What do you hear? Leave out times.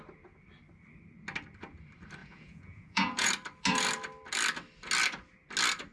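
Socket ratchet clicking in repeated strokes as the bolt at the rear of a Jeep Cherokee's front lower control arm is turned.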